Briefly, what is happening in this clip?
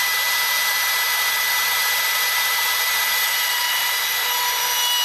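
Compact trim router running at full speed with a steady high whine, cutting through the guitar's arched top as it is guided around a template to clean up the pickup-hole edges. The cutting noise rises and falls as the bit moves through the wood.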